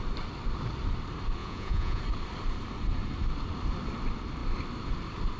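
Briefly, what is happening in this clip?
Wind and sea on a body-worn action camera, a steady wash, with scattered knocks and scrapes of hands and feet on rough rock.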